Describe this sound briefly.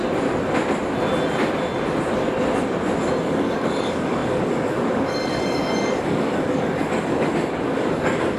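Moscow metro train running through a tunnel, heard from inside the carriage: a loud, steady rush of wheels and motors with a constant hum.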